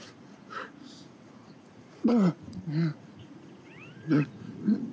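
A few short vocal sounds, each sliding down in pitch, the loudest a little over two seconds in, with a couple of faint high chirps just before four seconds.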